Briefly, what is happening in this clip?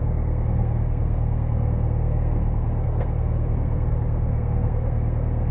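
Single-engine light aircraft's piston engine idling steadily with the propeller turning, heard from inside the cockpit as an even, low hum.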